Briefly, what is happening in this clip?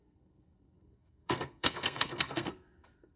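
Brother Charger 11 manual portable typewriter being typed on.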